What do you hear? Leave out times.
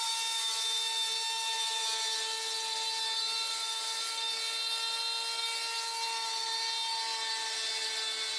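Router spindle on a homebuilt CNC router running at high speed while milling particleboard.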